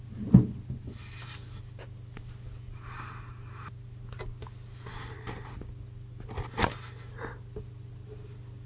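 Handling sounds of a power supply unit being opened up and examined. A sharp knock comes about half a second in, then spells of rubbing and scraping, and another knock about six and a half seconds in, over a faint steady hum.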